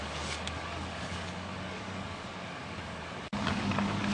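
A vehicle engine idling steadily. About three and a half seconds in the sound cuts abruptly to a louder, slightly higher-pitched engine hum.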